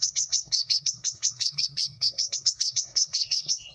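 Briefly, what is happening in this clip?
Male brown-throated sunbird singing.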